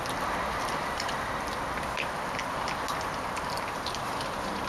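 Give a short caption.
Puppy chewing a raw chicken leg.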